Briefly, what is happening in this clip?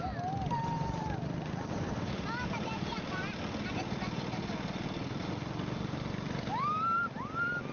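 Small go-kart engine running steadily under way, with a girl's high-pitched shrieks and laughter coming in short bursts a few times.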